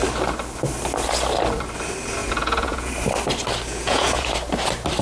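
Cubed zucchini and summer squash dropping by hand into a stainless steel pan, making scattered, irregular soft taps and clicks.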